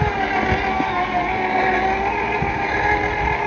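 Motorized wheelbarrow's electric drive running with a steady whine, with a few soft knocks.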